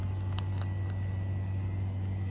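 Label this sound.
mechanical hum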